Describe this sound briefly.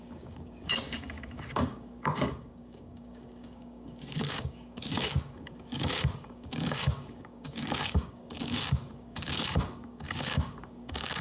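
A knife chopping vegetables on a cutting board: a few cuts.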